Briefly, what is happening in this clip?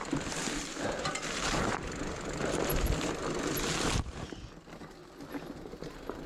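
Rigid fat bike on a rocky trail.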